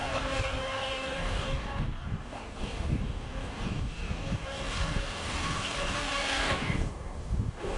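WLtoys WL915 RC racing boat's brushless electric motor whining as the boat runs at speed, its pitch shifting up and down with the throttle and dropping away near the end. Wind rumbles on the microphone throughout.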